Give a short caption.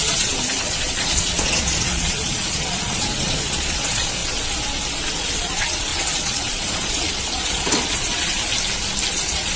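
Chicken pieces deep-frying in hot oil in a kadai: a steady sizzle full of small crackles and pops.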